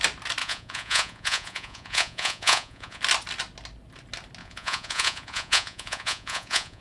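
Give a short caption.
A 3x3 Rubik's Cube turned one-handed at speed: quick runs of sharp plastic clicks and clacks as its layers turn, broken by short pauses.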